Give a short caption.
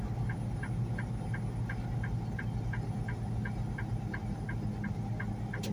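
Semi truck's diesel engine running steadily, heard inside the cab while driving.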